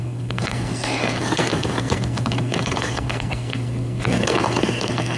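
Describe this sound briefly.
Keys of a new Genius keyboard being pressed in irregular clicks, mixed with crinkling of its plastic wrapping film as it is handled.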